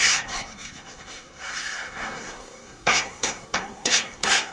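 Metal spatula scraping across the seasoned steel cooktop of a Cuisinart 360 XL griddle. A longer rasping scrape comes around the middle, then a quick run of short scrapes, about three a second, in the second half.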